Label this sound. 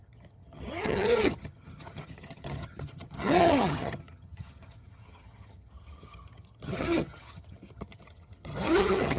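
zipper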